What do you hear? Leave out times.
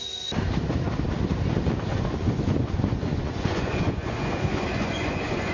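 Alaska Railroad Denali Star passenger train running, heard from aboard, with a steady high-pitched squeal of the wheels on a curve.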